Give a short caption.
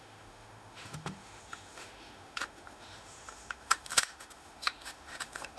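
Irregular metal clinks and clicks as a rusty bent steel rod and pin are worked free of a small enamelled steel cover from a vintage Rolux electric lawn mower.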